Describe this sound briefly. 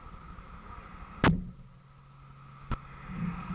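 A passenger car driving past close by.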